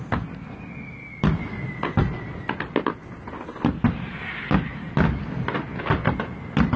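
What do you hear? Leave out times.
Fireworks display.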